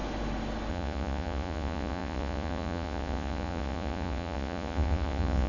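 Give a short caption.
Hotpoint front-loading washing machine running with shoes in the drum: a steady rushing drum noise.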